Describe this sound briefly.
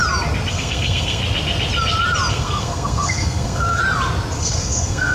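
Several birds chirping and calling over a steady low outdoor rumble.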